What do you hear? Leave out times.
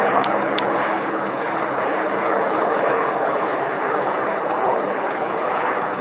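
Single-engine helicopter in flight.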